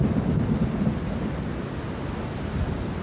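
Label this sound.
thunderstorm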